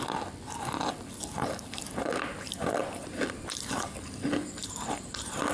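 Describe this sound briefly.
Close-miked biting and chewing of a lump of edible clay.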